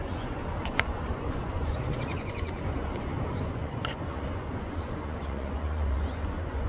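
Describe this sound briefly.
Backyard ambience: a steady low rumble.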